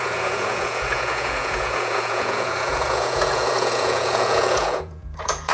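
Rancilio Rocky doser grinder's motor running steadily as it grinds espresso beans, cutting off suddenly about four and a half seconds in. A few quick, sharp clacks of the doser lever follow near the end as the grounds are swept out into the portafilter.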